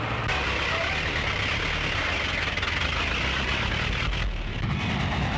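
Open touring car running along a road: steady engine and road noise under the hiss of an old film soundtrack. About four and a half seconds in, the sound changes to a lower, heavier rumble.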